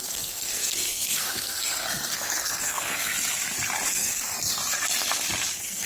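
Water from a garden hose jetting out and splashing onto wet soil, a steady hiss.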